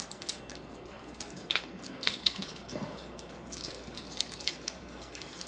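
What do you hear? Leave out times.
Shells of hard-boiled chicken eggs being cracked and peeled off by hand: faint, irregular crackling and small clicks as bits of shell break and come away. The shells come off easily.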